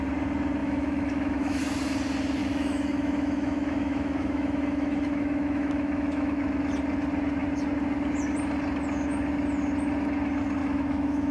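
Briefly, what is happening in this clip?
Class 37 diesel locomotive's engine running with a steady drone.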